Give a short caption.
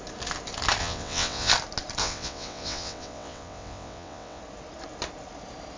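Foil wrapper of a baseball card pack torn open by hand.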